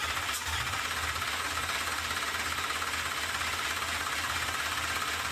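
Lamborghini Huracán V10 being turned over by its starter motor on a first start attempt, a loud, steady, rapid rhythm, without catching. The exhaust runs straight out of the manifolds, with no mufflers.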